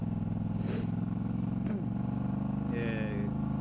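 Yamaha MT-07's parallel-twin engine running steadily through an aftermarket Arashi exhaust while the motorcycle rolls along at low speed in traffic.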